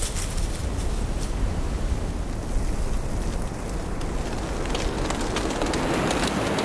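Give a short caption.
Italian wolf howling.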